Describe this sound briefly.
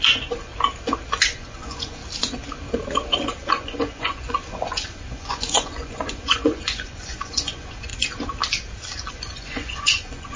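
Close-miked biting and chewing of a fried lollipop chicken drumstick: irregular wet mouth clicks and soft crunches.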